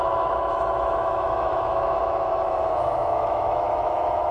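The electric motors of an RC model tractor give a steady whine, its pitch dipping slightly about three seconds in and rising again near the end.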